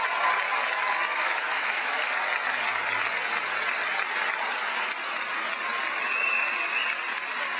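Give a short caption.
Large audience applauding steadily, with scattered voices in the crowd.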